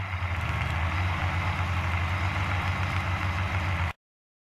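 Blade 350 QX2 quadcopter's brushless motors and propellers running as heard by its onboard camera, with strong wind on the microphone adding a rumble. The sound cuts off suddenly about four seconds in.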